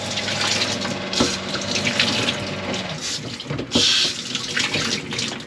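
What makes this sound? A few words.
running water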